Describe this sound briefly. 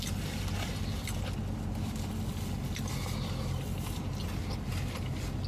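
People chewing and biting into fried chicken sandwiches, with small scattered clicks and crinkles from napkins and paper wrapping, over a steady low hum in a car's cabin.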